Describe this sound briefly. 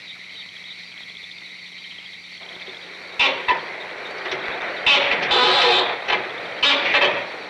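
Steady chorus of crickets chirping.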